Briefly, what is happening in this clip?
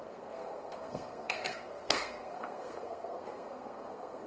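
A steady low hum.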